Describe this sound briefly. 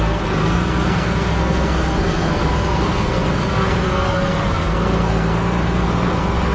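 Claas self-propelled forage harvester chopping standing corn close alongside, its engine and header making a loud, steady mechanical drone, blended with the diesel engine of the dump truck it is heard from.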